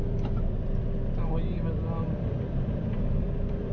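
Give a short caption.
JCB telehandler's diesel engine idling steadily, heard inside the cab, with a constant hum running underneath.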